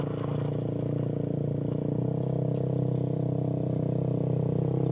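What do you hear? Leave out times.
Car and motorcycle engines climbing a steep dirt road.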